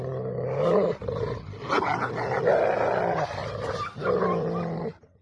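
Dogo Argentino growling, the growl breaking off and restarting several times.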